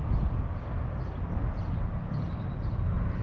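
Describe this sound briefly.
Street traffic: cars and trucks running and passing by, with a steady low engine hum throughout.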